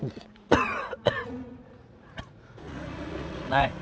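A person coughing briefly about a second in, a loud burst followed by a shorter second one.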